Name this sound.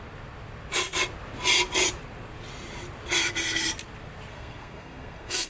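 scraping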